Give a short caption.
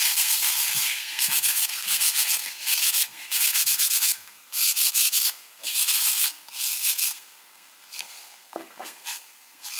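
Charcoal scrubbed and scribbled across rough handmade paper in runs of quick back-and-forth strokes with short pauses between them.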